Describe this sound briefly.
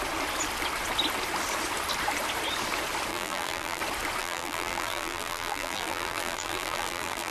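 Small stream trickling and babbling steadily, with brief high plinks now and then.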